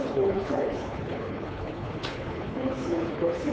Stockholm Cityterminalen, Sweden - Stockholm main station
Main train station. People walking with luggage. Traffic announcement.
Recorded with Zoom H2n, 2CH, deadcat, handheld.
21 February 2019, 09:39